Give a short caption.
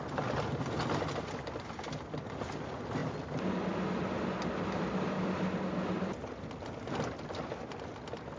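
Road noise inside a Toyota Tundra pickup's cab driving on dirt and gravel roads: the tyres on the gravel and the engine make a steady noise.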